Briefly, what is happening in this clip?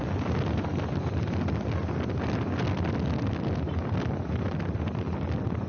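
Wind rushing over the microphone of a phone on a moving motorcycle, with the motorcycle's engine and road noise underneath.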